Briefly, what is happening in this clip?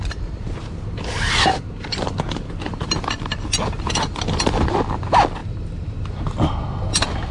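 Fabric tool bag handled with gloved hands, giving irregular rustling, zipper and scraping noises. Metal rods inside give sharp clicks as they knock together.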